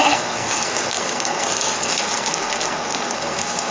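A short laugh, then faint, uneven crinkling of plastic bags as small bagged toys are handled.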